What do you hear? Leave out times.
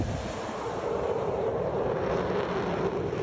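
The Blue Angels' four Boeing F/A-18 Super Hornet jets roaring overhead in diamond formation. The jet roar is loud as they pass.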